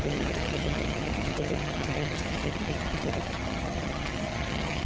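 A vehicle driving along a rough dirt forest track, heard from inside the cab: steady engine and road noise with scattered short knocks.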